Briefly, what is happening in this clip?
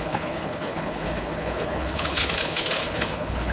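Small knife cutting an apple into little pieces in the hand.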